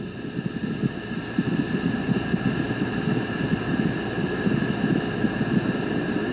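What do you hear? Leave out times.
Steady low rumbling background noise with faint, steady high-pitched tones above it.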